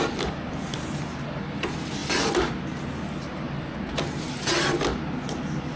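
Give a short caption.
Paper or sign stock being cut on a sliding paper trimmer.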